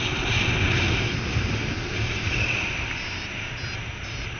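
Wind noise from airflow buffeting the microphone of a camera on a soaring paraglider pilot: a steady low rumble with a rushing hiss that is stronger in the first couple of seconds.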